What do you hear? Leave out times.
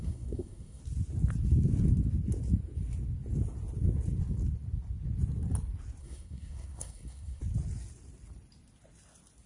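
Footsteps over stone slabs and dry leaves.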